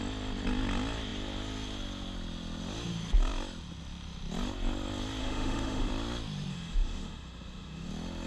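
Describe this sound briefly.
Enduro dirt bike engine revving up and down over and over as it is ridden, with a steady rushing noise and a few sharp knocks.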